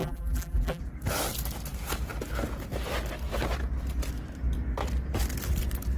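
A parcel being opened by hand: packaging crinkling and tearing, with scattered clicks and knocks of handling.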